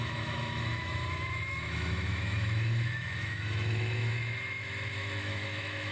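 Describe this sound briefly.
A 1965 BTM Cheetah roadster's Chevrolet small-block V8 running hard at racing speed, heard from inside the open cockpit. Its pitch falls and rises several times as the car goes through the corners.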